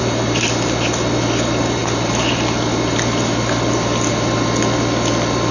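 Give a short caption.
Steady hum of a noisy room air conditioner.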